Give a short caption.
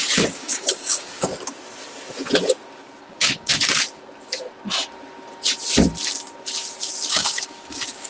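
Bubble wrap and a plastic sleeve being pulled off a baseball bat by hand: irregular crinkling rustles with a few sharp cracks.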